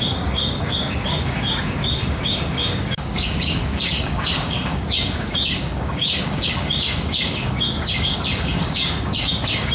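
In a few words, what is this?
chirping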